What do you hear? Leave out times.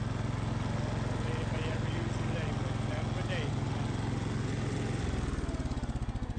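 Cub Cadet 149 garden tractor's single-cylinder Kohler engine running steadily.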